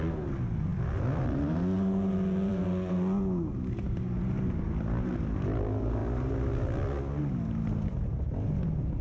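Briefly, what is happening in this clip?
Motocross bike engine heard from an onboard camera, revving hard and repeatedly climbing and falling in pitch through gear changes and throttle on and off.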